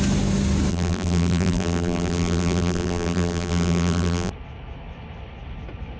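Motorboat engine running at cruising speed: a loud, steady drone with wind and water rush. It cuts off abruptly about four seconds in, leaving a much quieter low rumble.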